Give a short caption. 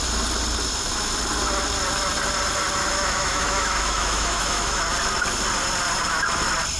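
Crickets chirp steadily over the crackling hiss of a handheld firework sword (a sparkler-type flare) burning, with a few small pops.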